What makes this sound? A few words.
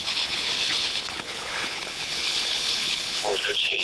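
voices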